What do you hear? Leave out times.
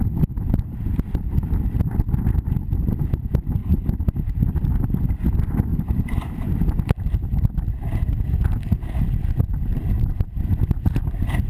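Wind buffeting the microphone of a camera on a dinghy sailing fast through chop, heard as a loud, steady low rumble with a rapid fluttering unevenness, mixed with the rush of water along the hull.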